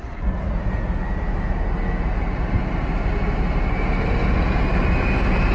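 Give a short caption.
ČD class 754 'Brejlovec' diesel-electric locomotive running light past.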